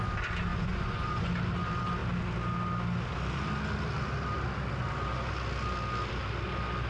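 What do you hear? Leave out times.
A heavy construction vehicle's engine running.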